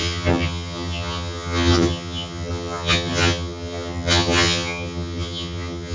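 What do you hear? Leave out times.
Metal spoon scraping and clinking against a stainless steel tray in irregular short knocks.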